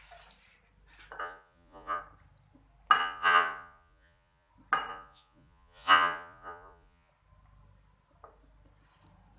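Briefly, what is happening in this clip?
Metal spoon scraping and knocking against a cooking pot and a glass serving dish as thick curry is spooned out.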